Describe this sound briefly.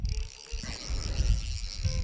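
Spinning reel being cranked on the retrieve.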